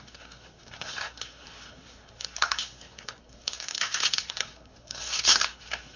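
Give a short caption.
Clear packing tape and plastic wrap being peeled and torn off a cardboard record mailer, crinkling and ripping in uneven bursts.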